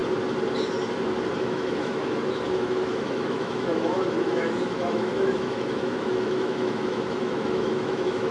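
A steady low hum with faint, muffled voices in the background, and a brief louder sound near the end.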